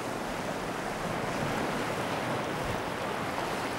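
Soft, steady rushing noise of wind and surf from the open sea.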